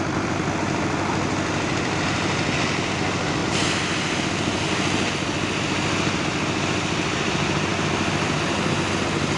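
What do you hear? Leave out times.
Diesel engine of an Eicher transit concrete mixer truck running steadily.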